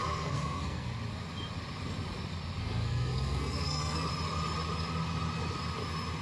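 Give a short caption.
Engine of a tracked rice-haul carrier running as it crawls across a muddy field.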